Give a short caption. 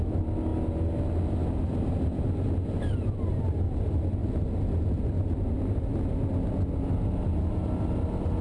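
Twin-turbo flat-six of a 1988 RUF CTR at race pace, heard from inside the cockpit. It runs loud, and its revs climb through the gears and drop back again and again. Several times a high whistle falls in pitch.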